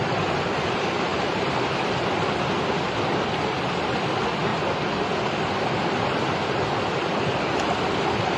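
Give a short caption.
Steady rush of a shallow stream's running water, an even noise that holds constant throughout.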